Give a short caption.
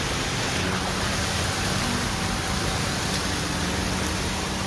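Steady rushing and splashing of floodwater on a flooded street.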